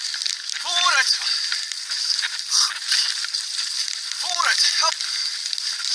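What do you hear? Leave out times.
Bicycle tyres rolling fast over a leaf-strewn dirt trail, a steady high hiss with crackle.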